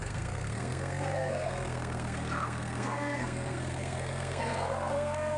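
Tractor engine running at a steady idle, a low even hum that starts abruptly and settles within the first second. Brief warbling higher sounds come over it a few times.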